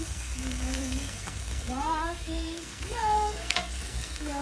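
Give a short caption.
Pork belly and chicken sizzling over glowing charcoal on a kettle grill, a steady hiss.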